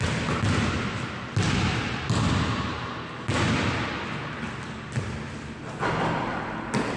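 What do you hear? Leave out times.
Basketball bouncing on a hardwood gym court.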